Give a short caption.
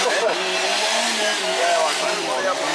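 Rally car engine running hard, a steady drone under excited spectators' shouts.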